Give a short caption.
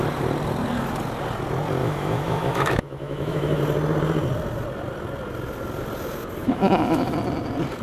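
Motorcycle engine running while riding in traffic, its pitch rising and falling with the throttle, over steady wind and road noise.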